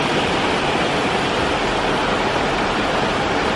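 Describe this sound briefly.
Heavy downpour: rain falling steadily on roofs and a wet street, a dense, even hiss.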